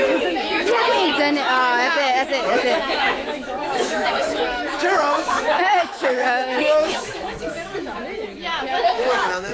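A group of people chattering and talking over one another, several voices at once.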